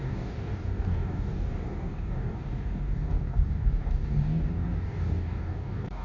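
Car engine and road noise heard from inside the cabin while driving: a steady low rumble, with the engine's pitch rising slightly about four seconds in.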